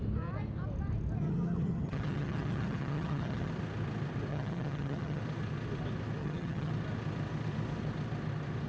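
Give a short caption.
An engine idles steadily.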